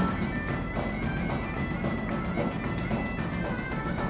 Dětenice, Czechia, in the tavern
a band playing in the Detenice tavern
13 August 2017